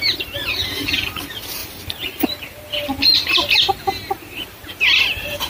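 Young desi chickens clucking and calling faintly while foraging, in short scattered calls that bunch together a little past the middle and again near the end.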